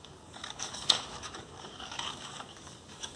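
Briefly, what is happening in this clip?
Hand scissors cutting through a sheet of printed paper: many small snips in irregular runs, with the paper rustling and crinkling as it is turned.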